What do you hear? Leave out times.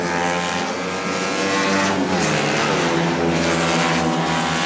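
Several small 70cc racing motorcycle engines running at high revs as the bikes go by, the sound of a few engines overlapping.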